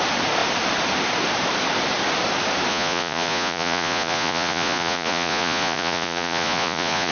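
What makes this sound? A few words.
waterfall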